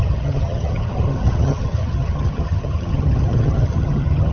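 Low, uneven rumble of the car ferry M/S Oslofjord's engines and propeller wash close by, growing louder toward the end, with wind buffeting the microphone.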